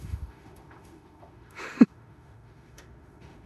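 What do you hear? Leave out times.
Scattered splashing and handling noises from a freshly caught trout being unhooked on a pier.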